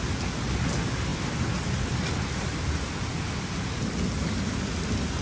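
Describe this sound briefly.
Heavy rain pouring down in a windy thunderstorm, a steady hiss of rain on the ground and foliage.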